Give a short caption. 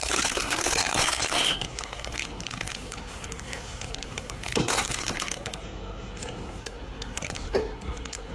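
Plastic bags of Lego bricks crinkling in several bursts as they are handled, with scattered sharp clicks and knocks of hard plastic parts.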